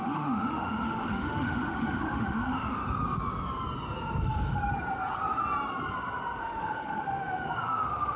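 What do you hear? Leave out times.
Emergency vehicle sirens wailing, rising and falling in pitch over and over, with more than one wail overlapping out of step, over a low city traffic rumble.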